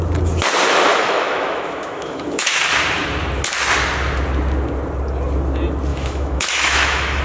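Four gunshots fired up into the treetops at a squirrel, each a sharp crack that rings out briefly through the woods, spread over about six seconds.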